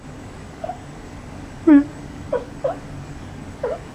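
A cat's short chirps and mews, about five in all, the loudest about two seconds in. This is the chirping a cat makes while watching birds through a window.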